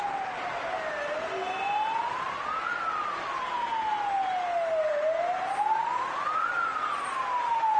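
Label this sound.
siren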